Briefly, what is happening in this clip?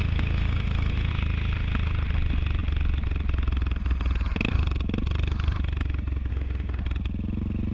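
Honda XR650L's air-cooled single-cylinder four-stroke engine running under way, its note rising and falling with the throttle.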